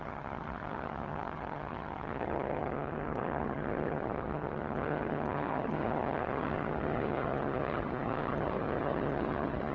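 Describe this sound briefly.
Commercial jet airliner engines on departure and approach.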